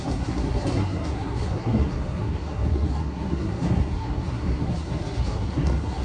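Ride noise inside a moving passenger train coach: a steady low rumble from the wheels and running gear on the track, with light clicks now and then.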